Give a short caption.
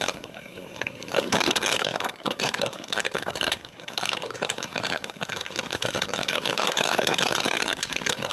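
Specialized Stumpjumper mountain bike riding over dirt singletrack, heard through a frame-mounted camera: knobby tyres crunching over dirt and rocks amid constant rattling and clattering of the bike.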